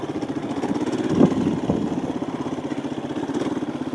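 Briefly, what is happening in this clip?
KTM 350 EXC-F's single-cylinder four-stroke engine running steadily at a moderate pace.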